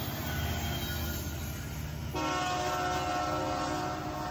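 Freight locomotive CN 8891 running past with a steady low rumble from its diesel and the rolling cars. About halfway through, its multi-note air horn sounds a blast of a little over two seconds, which cuts off near the end.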